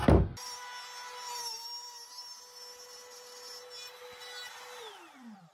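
Compact trim router running with a steady high whine while its bit cuts plywood; about five seconds in it is switched off and its pitch falls as the motor spins down.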